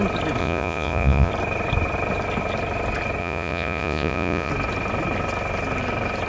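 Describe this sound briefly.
Indistinct voices of several people talking, under a steady high-pitched whine.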